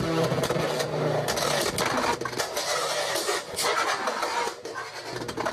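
Two Beyblade X spinning tops, Tyranno Beat 4-80 Rush against Phoenix Wing, battling in a plastic stadium. There is a dense grinding scrape of their tips on the floor, with many sharp clicks as they strike each other and the rail. It eases off about five seconds in.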